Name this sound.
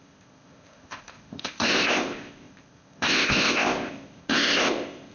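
rifle shot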